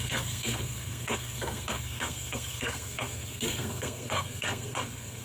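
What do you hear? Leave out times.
Canned corned beef frying in hot oil in a metal wok: a loud sizzle that starts at once as the meat goes in and slowly dies down.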